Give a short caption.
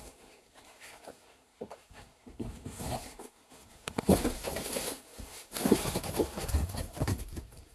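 Irregular rustling, scuffling and light knocks from kittens scrambling over boxes and bedding, mixed with handling noise from the phone as it is moved.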